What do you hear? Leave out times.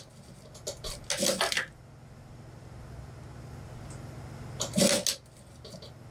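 Industrial lockstitch sewing machine stitching in four short runs, each a brief rapid clatter of a few stitches, with a steady low motor hum between them.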